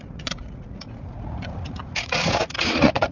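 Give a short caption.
Hand work on an engine: scattered clicks, taps and scrapes of parts and tools being handled over a low rumble.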